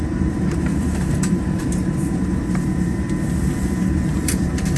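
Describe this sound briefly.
Steady low cabin rumble inside a Boeing 787-9 Dreamliner taxiing after landing, with a faint steady high tone over it.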